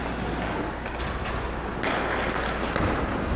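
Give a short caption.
Ice hockey play around the goal crease: skate blades scraping and carving the ice.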